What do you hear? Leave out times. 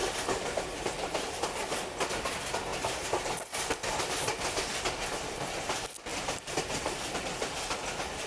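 Diesel-hauled passenger train running at speed, heard from a carriage window: a steady loud rush of wheel and track noise, dipping briefly a few times.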